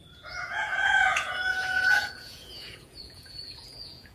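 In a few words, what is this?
rooster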